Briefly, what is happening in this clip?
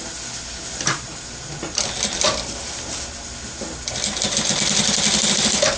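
Industrial sewing machine stitching a cotton shirt: a few short clicks first.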